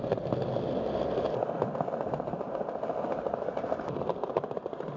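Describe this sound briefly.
Skateboard wheels rolling over paving: a steady rumble.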